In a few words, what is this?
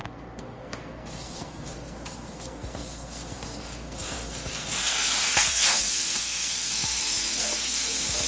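compressed air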